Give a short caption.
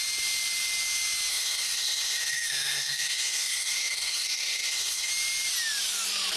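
A small electric router runs with a steady high whine, sagging slightly for a moment.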